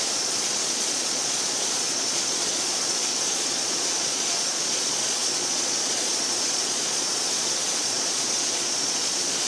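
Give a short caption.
Paper machine running in a paper mill: a loud, steady machinery roar with a strong high hiss that never lets up.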